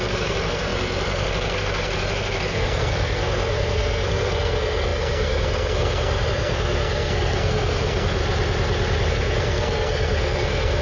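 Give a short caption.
Diesel engine of a T-40AM tractor running loudly, its note shifting a couple of times.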